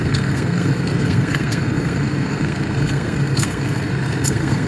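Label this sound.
background hum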